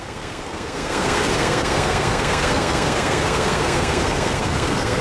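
Steady rushing noise of sea water and wind, swelling up about a second in and then holding even.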